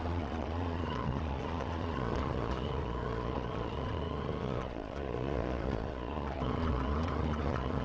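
Motorcycle engine running steadily as the bike rides slowly over a rough, stony dirt track, dipping briefly a little past halfway.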